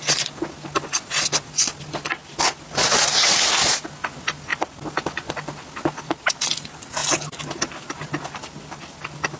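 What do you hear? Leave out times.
Close-up wet chewing and crunching of spicy skewered food such as lotus root and mushroom.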